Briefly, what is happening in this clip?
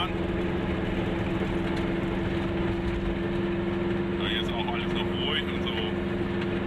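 Goggomobil's air-cooled two-stroke twin engine running steadily under way, heard from inside the small car.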